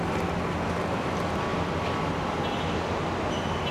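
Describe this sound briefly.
Steady city traffic noise from cars driving on rain-wet streets.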